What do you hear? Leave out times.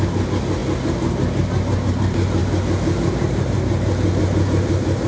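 Boat engine running steadily under load while towing, a deep even drone over the rushing wash of the wake.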